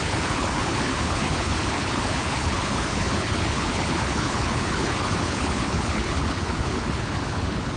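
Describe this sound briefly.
Fast river rapids below a waterfall, swollen with spring snowmelt.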